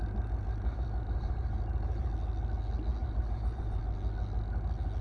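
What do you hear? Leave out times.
Small boat's outboard motor running steadily at an even speed: a constant low drone with faint steady tones above it.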